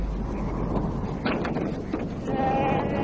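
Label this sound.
sheep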